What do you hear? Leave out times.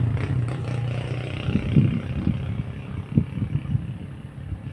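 A motor vehicle's engine running as outdoor background noise.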